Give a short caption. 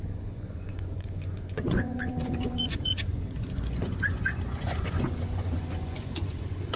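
Chrysler Grand Voyager minivan sitting with a steady low hum, as of the engine idling.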